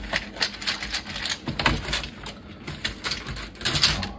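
Irregular light plastic clicks and knocks from a membrane keyboard being handled as its unscrewed top housing, keys and all, is lifted off the base and membrane sheets.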